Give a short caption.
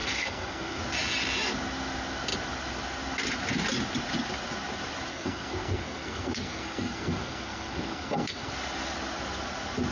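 Hands working on car wiring: scattered clicks, knocks and handling noises.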